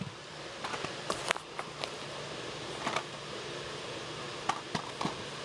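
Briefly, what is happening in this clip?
Handling noise of a plastic DVD case being held and turned over: scattered clicks and knocks.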